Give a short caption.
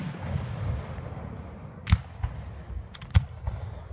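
Aerial fireworks shells bursting overhead: five sharp booms.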